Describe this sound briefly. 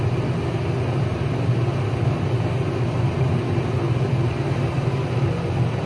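Steady low background hum of the room.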